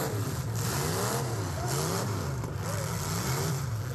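Demolition derby cars' engines revving hard, the pitch rising and falling over and over.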